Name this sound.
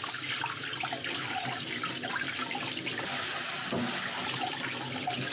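water tap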